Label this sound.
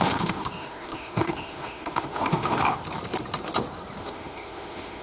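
twigs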